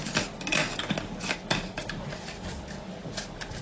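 Lid of a Stanley stainless-steel vacuum mug being handled, giving several light plastic clicks in the first two seconds, the sharpest about three quarters of a second in, then a few faint ticks.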